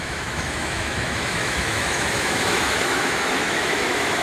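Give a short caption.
GWR King class four-cylinder 4-6-0 steam locomotive 6024 King Edward I running tender-first past at close range, its wheels and motion rumbling and growing steadily louder as the engine draws alongside.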